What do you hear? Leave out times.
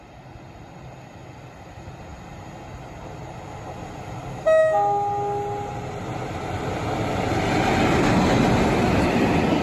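Two Class 47 diesel locomotives with Sulzer V12 engines, working a train of coaches with one locomotive at each end, pass through a station. The approach grows louder.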